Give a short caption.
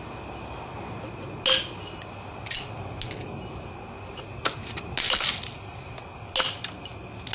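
Flintknapping on a Florida coral point: a series of sharp, glassy clicks and ticks, about ten in all, as the stone's edge is struck and worked with a knapping tool.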